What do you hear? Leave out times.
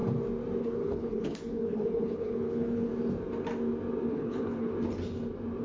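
Deve (Schindler) hydraulic elevator travelling.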